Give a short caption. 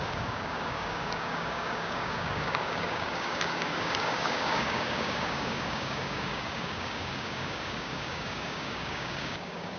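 A car driving up a driveway and passing close.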